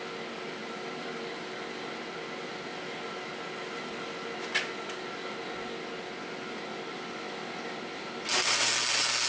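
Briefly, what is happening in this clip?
Wire-feed welder arc on the steel reservoir end cap. A quieter steady hum with a couple of faint clicks.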